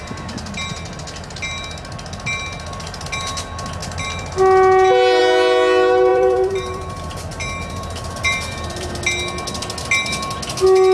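A diesel freight locomotive's air horn blows a chord: one long blast about four and a half seconds in, and another starting near the end. Underneath, a level-crossing warning bell dings about once a second, over the low rumble of the locomotive.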